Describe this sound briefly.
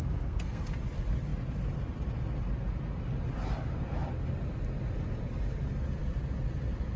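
Steady low rumble of a Ford car on the move, engine and road noise heard from inside the cabin.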